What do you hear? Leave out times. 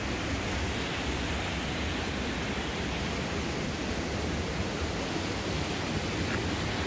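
Waterfall pouring through a narrow rock gorge: a steady, loud rush of falling water.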